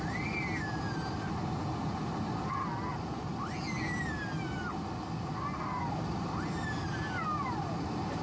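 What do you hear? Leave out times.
Steady cabin noise inside a Boeing 747-400ER on approach, the engines and the airflow over the extended flaps heard from a seat by the wing.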